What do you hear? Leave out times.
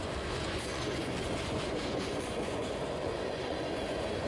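Empty ethanol tank cars of a freight train rolling past close by: a steady, loud rumble with wheels clicking over rail joints and a faint wheel squeal.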